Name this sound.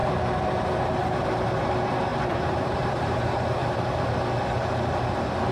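lathe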